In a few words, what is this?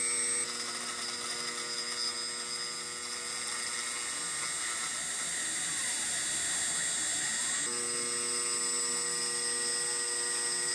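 CNC router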